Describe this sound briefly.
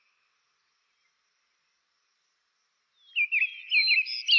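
Vesper sparrow and American robin singing: phrases of slurred notes running into higher trills.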